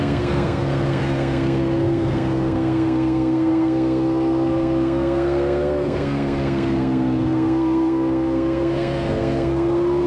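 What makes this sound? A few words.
motorcycle exhaust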